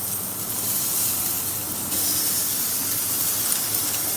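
Boneless pork ribeye chops sizzling on hot gas grill grates as they are lifted with a fork and laid onto a fresh, untouched part of the grill to sear crosshatch marks. A steady hiss that gets a little louder about two seconds in.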